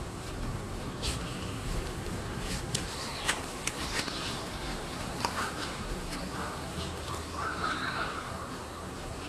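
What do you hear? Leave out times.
Crows cawing now and then over quiet open-air ambience, with a low steady hum underneath.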